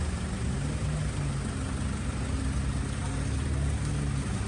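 Audi RS6 Avant's twin-turbo V8 running at low revs as the car rolls slowly forward, a loud, steady low rumble.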